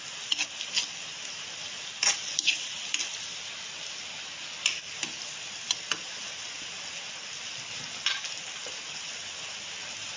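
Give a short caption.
Squid simmering in coconut milk in a wok: a steady sizzle with scattered sharp pops and crackles as the sauce comes to a bubbling boil.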